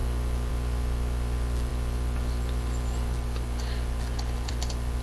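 Steady low electrical hum on the recording, with a few faint clicks from computer mouse and keyboard use.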